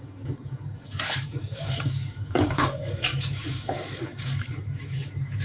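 Soft squishes and scattered light clicks as ketchup is squeezed onto pizza dough and then spread with a metal spoon, over a faint low hum.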